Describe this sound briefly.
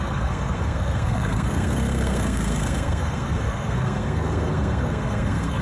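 Steady traffic noise from a busy city avenue: a constant low rumble of passing cars.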